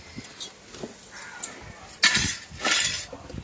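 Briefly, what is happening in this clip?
Stainless-steel pot and steel plate clinking and knocking against each other and the tiled floor as the hot pot is lifted off the fire and set down.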